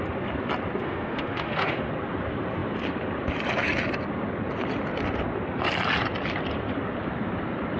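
Aluminium foil crinkling in three short bursts as a hand picks at a foil-baked trout, with a small sharp click near the end, over a steady low hiss.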